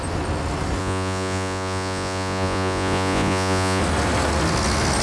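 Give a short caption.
Old Volvo wheel loader driving past with a full bucket of snow.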